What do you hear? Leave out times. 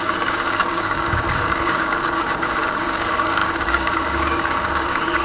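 Food processor motor running steadily at a constant pitch while oil is trickled in to emulsify an aioli of egg yolks, garlic and mustard.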